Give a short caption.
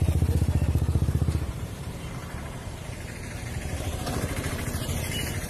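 A motor vehicle passes close by on the road.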